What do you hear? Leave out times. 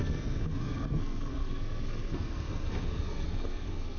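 Motorcycle under way, likely the rider's Honda CBR250R single-cylinder engine, running steadily with wind rush.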